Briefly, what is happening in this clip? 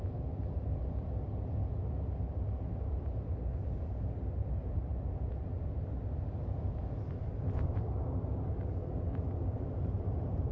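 A car driving at highway speed, giving a steady low rumble of road and engine noise.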